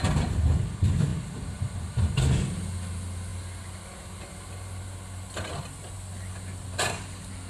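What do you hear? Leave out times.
Komatsu hydraulic excavator at work, its diesel engine running with a steady low drone, while heavy rocks clatter and clunk as the bucket dumps into the steel bed of a dump truck and digs into a pile of broken rock.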